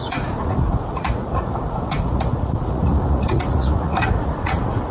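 Irregular light metal clicks and taps as a lawn spreader's tubular metal frame, brackets and bolts are handled and fitted together by hand. There are about eight clicks, the sharpest about a third of a second in.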